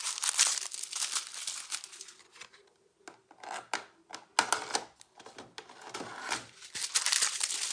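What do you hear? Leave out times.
Small clear plastic bags of diamond painting drills crinkling as they are handled and shuffled about, on and off in short irregular spells.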